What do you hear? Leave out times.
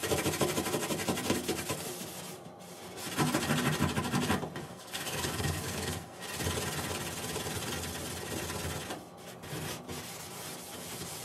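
Scouring sponge scrubbing the soapy stainless steel top of a gas hob.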